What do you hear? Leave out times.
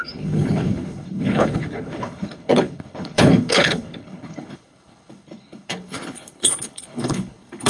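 Clicks and keys jangling in the cab of a JCB backhoe loader as the ignition key is put in and turned.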